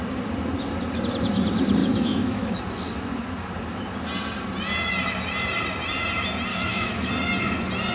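Outdoor farm ambience with birds calling: a faint high trill early on, then a run of repeated, rising-and-falling calls from about four and a half seconds in, over a low rumble.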